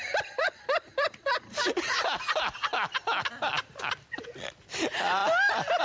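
People's voices in short, broken bursts of yelps, gasps and laughter, sliding up and down in pitch, reacting to a pelican pinching a man on the backside.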